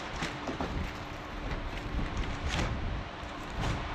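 Clear plastic wrapping crinkling and rustling in several short bursts as it is pulled off a new gas cooktop's grates, over the steady whoosh of electric fans.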